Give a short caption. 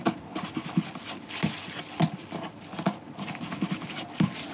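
Hands rolling and pressing cheese-filled bread dough into logs on a countertop: soft rubbing with many irregular taps and knocks of hands on the counter, over a faint low hum.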